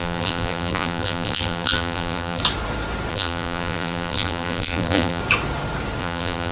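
Wet mouth sounds close to the microphone: scattered sharp lip smacks and clicks from chewing and sucking food off the fingers, about ten in all, with the loudest a little after four and a half seconds in.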